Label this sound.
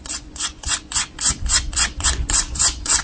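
sandpaper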